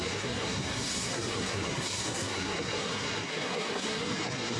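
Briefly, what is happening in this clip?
Freight train of covered hopper wagons rolling past, the wheels clattering over rail joints in repeated knocks over a steady whine.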